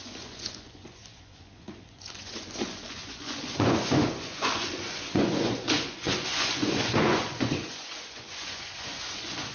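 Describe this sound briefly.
Unpacking a plastic drawer cabinet: plastic wrapping crinkling and rustling, with irregular knocks and clunks of hard plastic parts being handled.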